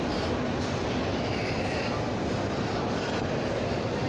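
Steady background rumble of a large indoor shopping-mall hall, with faint distant voices in it.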